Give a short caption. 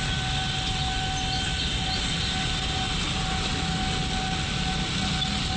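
Motorcycle and car traffic running over a railway level crossing, with a steady warning tone from the crossing alarm sounding throughout and a fainter, higher tone coming and going.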